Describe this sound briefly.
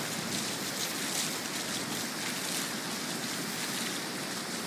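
Ocean surf breaking and washing up the beach, a steady rushing wash, with wind buffeting the microphone.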